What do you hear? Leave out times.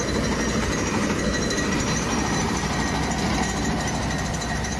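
Bomag single-drum vibratory roller compactor working on soil: the diesel engine runs under load while the vibrating drum adds a fast, steady pulsing rattle, with a faint high whine.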